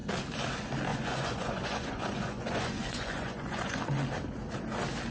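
Brown paper napkin crinkling and rustling faintly as it is handled and pressed to the mouth, with scattered small crackles and one sharper crackle about two and a half seconds in.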